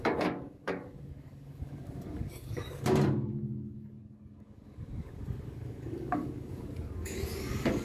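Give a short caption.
Metal knocks and clatter from an excavator's steel toolbox and body.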